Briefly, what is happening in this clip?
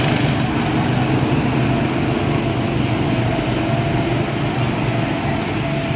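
Small go-kart engines running steadily as several karts drive around the track together.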